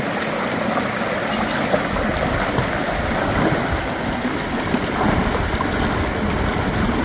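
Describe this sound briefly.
Steady rush of running water, like a stream.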